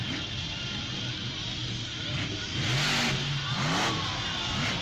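A monster truck's engine revving hard as it accelerates into a jump. The engine note holds steady, then climbs in several rising sweeps in the second half, with a loud full-throttle surge about three seconds in.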